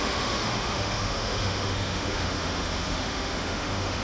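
Steady factory-floor machinery noise: a constant low hum under an even hiss, with no distinct events.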